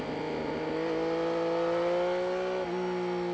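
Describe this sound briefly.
2007 Triumph Street Triple 675 inline-three engine on a Roads Italia aftermarket exhaust with its dB killer fitted, pulling hard under way.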